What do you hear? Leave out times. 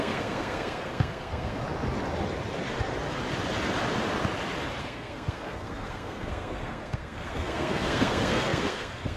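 Small waves breaking and washing up a sandy beach.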